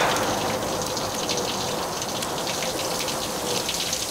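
A brief rush of noise fades out right at the start, then a faint steady hiss with light crackling: quiet background ambience.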